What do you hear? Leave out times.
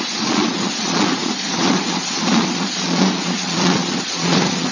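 Burmeister & Wain 1933 diesel engine running, a steady rhythmic beat over a constant hiss and a low hum.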